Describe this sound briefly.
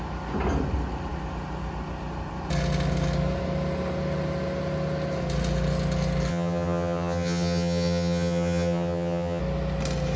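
Truck-mounted crane's diesel engine and hydraulics running steadily under load: a low engine hum with a held whine, broken by several short bursts of hiss.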